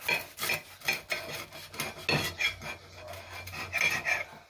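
Knife sawing back and forth through a steak sandwich on a ceramic plate: about a dozen sharp sawing strokes, two to three a second.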